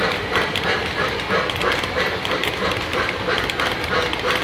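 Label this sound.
model train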